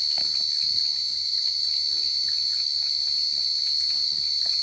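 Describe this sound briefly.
A cat lapping water from a basin, heard as faint quick licks and splashes, under a loud, steady high-pitched whine that is the loudest thing throughout.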